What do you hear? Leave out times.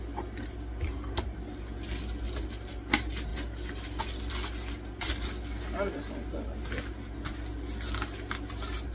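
Aluminum foil crinkling as hands fold and press it flat, in irregular crackles, over a steady low hum.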